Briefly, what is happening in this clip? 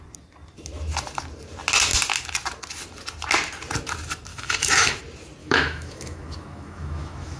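Thin clear plastic food tubs being handled and a snap-on lid pried off.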